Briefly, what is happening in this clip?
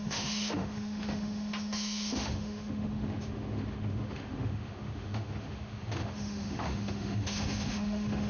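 Mercedes Econic refuse truck with a Faun Variopress body working its Zoeller bin lifters to tip wheelie bins: a steady hydraulic hum runs throughout, broken by several short hisses of air and clattering knocks as the bins tip and drop back.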